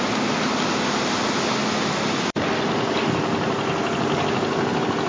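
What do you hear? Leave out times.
Steady drone of ship engines over a continuous hiss.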